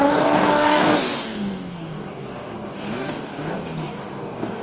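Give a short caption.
Drag-racing cars' engines revving hard during burnouts.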